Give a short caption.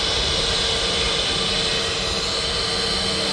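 Airbus A321neo's twin turbofan engines running at taxi power as the airliner taxis. A steady jet whine with a few held tones over a low rumble.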